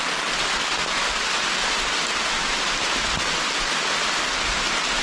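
Steady rain falling through woodland, an even hiss with one sharp tick a little after halfway.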